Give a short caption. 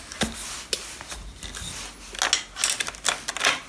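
Hands working at an e-bike's seat-tube battery pack and its wiring: scattered plastic clicks, knocks and rustles coming at irregular intervals.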